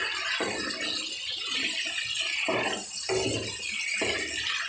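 Chicken pieces sizzling steadily in hot oil in a nonstick karahi, frying until they change colour, with a wooden spatula scraping and knocking against the pan a few times as they are stirred.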